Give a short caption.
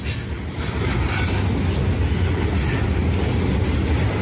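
Norfolk Southern mixed freight train's cars (covered hoppers, tank cars and boxcars) rolling past close by: a steady rumble and rattle of steel wheels on rail.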